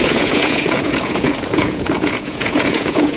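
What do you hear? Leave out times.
Mountain bike riding over a rocky dirt trail: steady tyre and rattling noise from the bike, with sharp knocks as the wheels strike rocks.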